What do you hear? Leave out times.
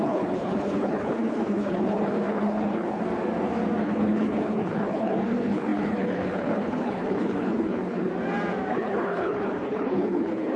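A field of Lightning Sprint cars racing on a dirt speedway oval, several engines running together in a steady, loud drone. Engine notes rise and fall as cars accelerate out of the turns and pass.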